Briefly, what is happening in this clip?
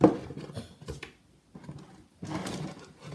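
Kittens scrambling on and around a cardboard shoebox: irregular thumps and knocks of paws landing on the box, with scratching and scraping on the cardboard, coming in clusters with short pauses.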